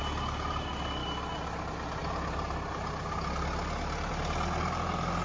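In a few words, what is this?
diesel engine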